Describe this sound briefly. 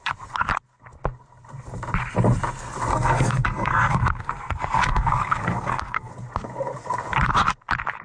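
Branches and brush scraping and swishing against an overturned canoe carried overhead, with irregular knocks and rustles and a low rumble, broken by a few brief lulls.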